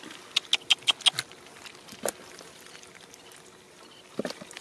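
Fish flapping on wet mud, making a quick run of sharp wet slaps and clicks, a single slap a moment later, and a few more near the end.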